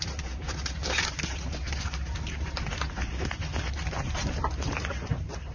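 Newborn puppies suckling at a mother dog's teats: faint, irregular wet smacking and clicking over a low steady hum.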